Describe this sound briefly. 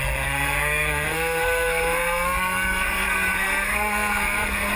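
125 cc two-stroke racing kart engine heard onboard at speed. Its pitch climbs steadily along the straights and drops sharply several times as the kart brakes for corners, with a few short knocks in between.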